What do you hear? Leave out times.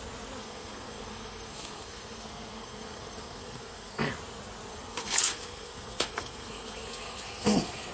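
Honey bees buzzing steadily around an open hive. A few short, sharp knocks stand out above the buzz.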